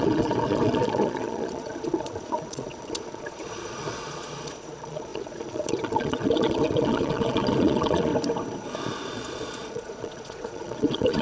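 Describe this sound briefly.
Scuba diver breathing through a regulator underwater: a short hiss on each inhale.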